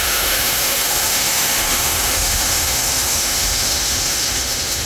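Wet blended spice paste for mole hitting very hot oil in a pan and frying with a loud sizzle that starts suddenly, peaks about one and a half seconds in, then slowly eases.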